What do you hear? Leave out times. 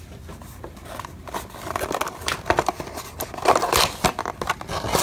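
Clear plastic wrapper of a pack of Absolute football cards being crinkled and torn open by hand.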